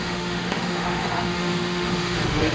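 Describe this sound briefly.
Wind buffeting the microphone over the rush of the sea along a ship's side, in uneven gusts with a heavy low rumble.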